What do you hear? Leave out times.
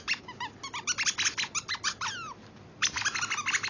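Otter chirping: runs of rapid, high-pitched squeaky calls in several bursts.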